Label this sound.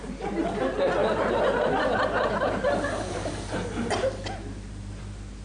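audience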